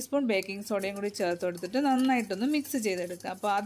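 Speech: a woman talking without a break.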